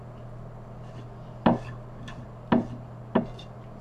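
Three short, dull knocks about a second apart, over a steady low hum.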